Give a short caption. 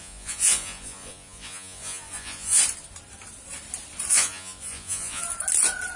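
Ends of bamboo strips being cut off by hand.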